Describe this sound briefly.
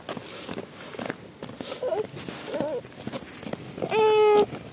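Footsteps on a dry, stony dirt track.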